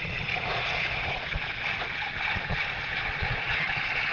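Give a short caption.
Water rushing and splashing along the hulls of a Hobie Tandem Island sailing kayak under way, heard through a GoPro's waterproof case.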